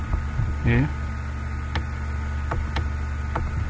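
Steady low electrical mains hum on the recording. A few faint mouse clicks sound through it, and a short "eh" is voiced about a second in.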